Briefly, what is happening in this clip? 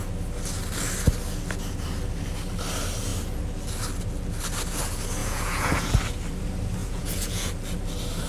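Soft, intermittent rustling and rubbing as fingers turn and pick at a ball of yarn, over a steady low hum.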